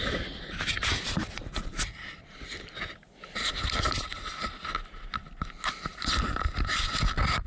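Irregular scraping, shuffling and clicking of footsteps and handling noise on a concrete patio, with a faint steady high tone in the background.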